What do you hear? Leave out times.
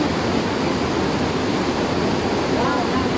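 Waterfall.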